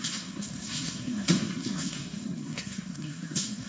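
Laptop keyboard typing: irregular light key clicks, with one louder knock about one and a half seconds in, over a steady low room hum.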